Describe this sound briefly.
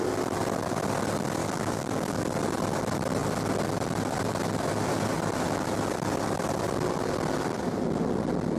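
The B-17 bomber's four Wright R-1820 Cyclone radial engines and propellers droning steadily in flight, heard from inside the fuselage.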